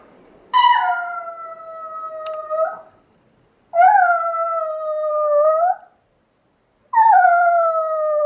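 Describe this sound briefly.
Yorkshire terrier howling like a wolf.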